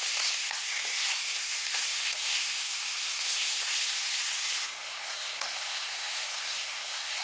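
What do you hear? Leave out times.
Thinly sliced pork neck, onion and green onion sizzling in an oiled frying pan as they are stir-fried with a wooden spatula, with a few light clicks of the spatula against the pan.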